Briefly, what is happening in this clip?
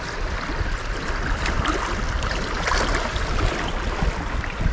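River water splashing and lapping against a kayak's hull as it drifts through choppy current, with gusty wind rumbling on the microphone.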